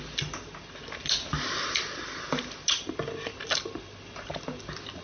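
Lip smacks and tongue clicks of a man tasting a mouthful of drink: about five sharp smacks spread over a few seconds, with a short breathy hiss after the loudest one.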